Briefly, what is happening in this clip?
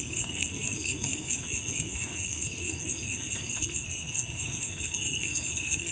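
A steady chorus of insects: a fast pulsing trill high up and a steadier shrill tone below it, with a few faint clicks.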